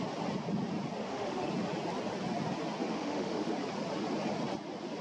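Water spilling over a weir and churning into white water at its foot: a steady rushing.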